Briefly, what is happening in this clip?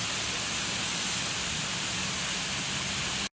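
Heavy rain pouring steadily.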